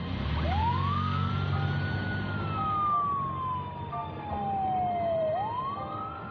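Ambulance siren wailing in slow cycles. It rises and holds high, falls slowly over about three seconds, then rises again near the end.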